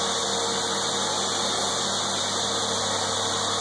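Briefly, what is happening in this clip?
Reverse-osmosis water purification plant running, its electric pumps giving a steady, even mechanical hum.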